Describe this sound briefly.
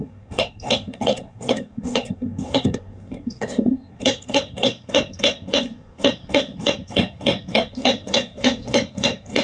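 Kitchen knife slicing vegetables on a wooden cutting board.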